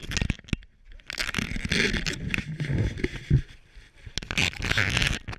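Running footsteps crunching and scraping on packed snow, with rough rubbing and wind noise on a body-worn action camera's microphone; the sound cuts off suddenly at the end.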